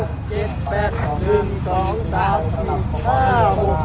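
A man's voice calling out to dancers, talking or counting the beat, over a steady low rumble.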